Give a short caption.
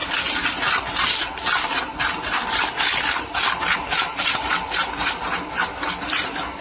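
Bondo body filler being stirred and scraped with a flat mixing stick in a plastic lid.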